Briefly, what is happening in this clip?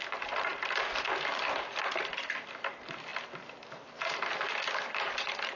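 A plastic spoon stirring and scraping inside a plastic beaker of liquid.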